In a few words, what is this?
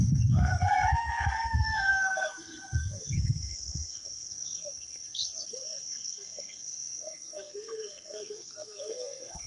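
rooster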